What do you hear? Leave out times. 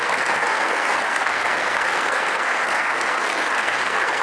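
Audience applause: a few scattered claps.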